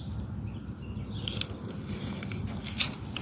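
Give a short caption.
Masking tape being peeled off freshly spray-painted car bodywork, crackling and tearing as it lifts away from the paint.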